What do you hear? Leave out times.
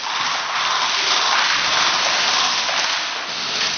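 Many airsoft guns firing at once, with BBs pattering and tapping on plywood barricades. It makes a dense crackle of shots and impacts that swells and dips several times, echoing in a large warehouse hall.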